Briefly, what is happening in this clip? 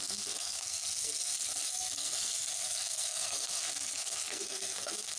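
Fish pieces sizzling steadily as they shallow-fry in hot oil in a metal kadhai. A few sharp clicks come from a slotted metal spoon against the pan as the pieces are turned.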